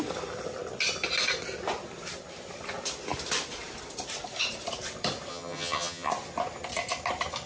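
Metal cookware clattering: pot lids and pans clinking and knocking in scattered, irregular taps.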